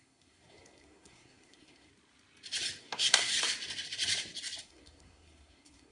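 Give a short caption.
Steel ball rolling and rattling across the glass plate of a servo-driven ball-and-plate balancing platform, in about a dozen separate bursts as the ball is pushed and the plate tilts to catch it. A steady low hum runs underneath.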